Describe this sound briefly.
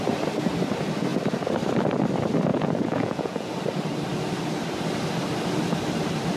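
Steady rush of air and rumble inside the cockpit of a Schweizer 2-33 glider on aerotow takeoff, with the tow plane's engine drone running ahead.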